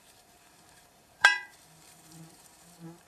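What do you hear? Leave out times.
Flies buzzing on and off close by while hands handle fire-making kit and dry tinder.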